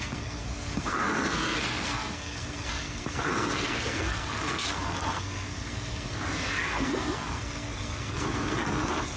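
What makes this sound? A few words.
squeegee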